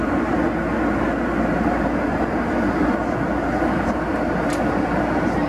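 Steady engine and airflow noise of a Boeing 767-300 in flight, heard inside the passenger cabin.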